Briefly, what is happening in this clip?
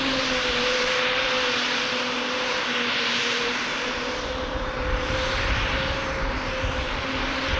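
Forage-harvesting machinery, the Claas Jaguar 940 forage harvester and its tractors, running steadily under load in the field: a constant engine drone with a held whine.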